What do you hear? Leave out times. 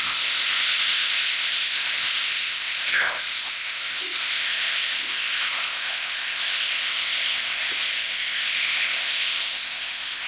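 Marinated vegetables and turkey kielbasa sizzling in oil in a 12-inch Lodge cast iron skillet over campfire coals, being stirred with a long spatula; a steady frying hiss that swells and eases.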